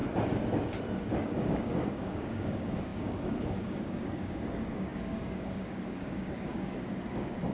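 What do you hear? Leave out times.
A London Underground Metropolitan line train running, heard from inside the carriage: a steady low rumble of wheels and running gear.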